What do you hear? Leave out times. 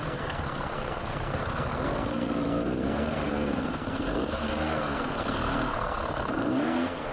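Enduro dirt bike engine heard up close from on the bike, its pitch rising and falling over and over as the throttle is opened and closed along the trail.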